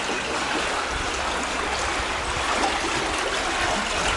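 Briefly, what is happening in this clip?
River current rippling and rushing over a shallow riffle around a kayak, a steady wash of water.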